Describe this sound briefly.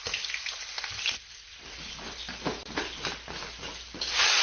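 Kitchen food-preparation sounds: bok choy being handled and rinsed, with scattered knocks and clatter of utensils.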